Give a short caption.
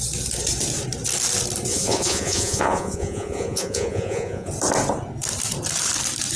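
Thin clear plastic bag crinkling and tearing as it is opened and handled.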